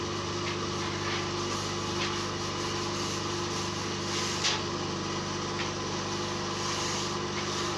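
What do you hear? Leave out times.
Machinery running with a steady motor hum, under the rubbing of a cloth over a perforated steel table.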